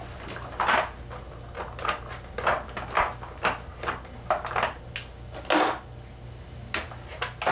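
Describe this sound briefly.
Small jars of nail glitter clicking and clinking as they are picked up and set down on shelves, in irregular knocks, some louder than others.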